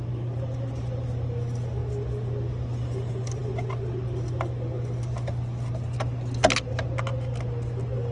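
Sharp metallic clicks and scrapes as a screwdriver-style tool works a rusted 8 mm bolt in a cut-open intake manifold, the loudest cluster about six and a half seconds in. Under them is a steady low hum with a wavering higher tone.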